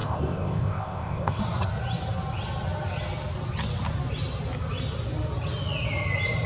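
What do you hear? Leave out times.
Outdoor ambience: a steady low rumble under a steady thin high drone.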